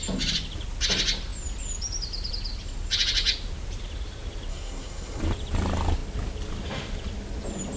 Arroyo de Humaina, Malaga, Spain - Morning by Humaina hotel
Morning outside of Humaina hotel - birds (Great Tit, Blue Tit, Blackbird), some sounds from downstairs kitchen.
Málaga, Spain, 13 December, 08:30